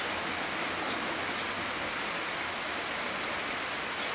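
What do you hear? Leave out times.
Steady outdoor ambience of a wooded river valley: an even hiss with a constant high-pitched drone over it, unchanging throughout; no train is audible.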